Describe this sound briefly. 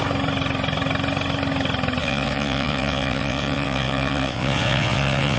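Tractor engine running steadily.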